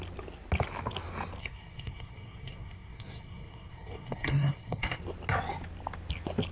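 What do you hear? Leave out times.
A person chewing a mouthful of rice and vegetables close to the microphone, with scattered short clicks and small knocks.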